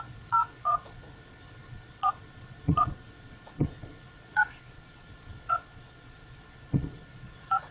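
Telephone keypad tones as a number is dialed: about eight short two-note beeps, one per key press, at uneven intervals. Three sharp knocks are mixed in, the loudest sounds here.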